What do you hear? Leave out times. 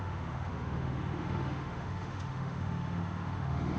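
Pool water splashing and sloshing from a swimmer's front-crawl strokes.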